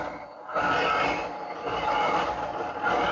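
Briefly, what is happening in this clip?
End mill on a Bridgeport milling machine cutting acetal plastic.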